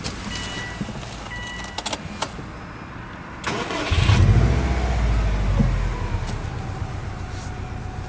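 Subaru Impreza NB-R's flat-four boxer engine cold-started: a warning chime beeps about once a second, a few clicks as the key turns, then the starter cranks briefly and the engine catches about three and a half seconds in, flaring up loudly before settling into a steady idle.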